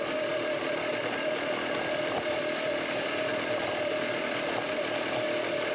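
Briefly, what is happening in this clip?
Tractor engine running steadily with the slurry tanker's pump, filling the tanker with dairy effluent through its suction hose.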